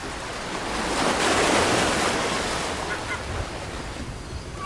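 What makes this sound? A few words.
ocean waves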